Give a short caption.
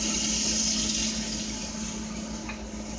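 An engine running steadily with a low hum.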